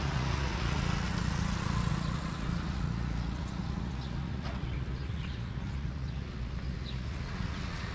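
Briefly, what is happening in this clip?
Street traffic with motor vehicle engines running, a steady low hum.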